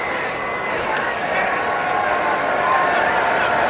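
Stadium crowd noise: a steady din of many voices, growing slightly louder toward the end.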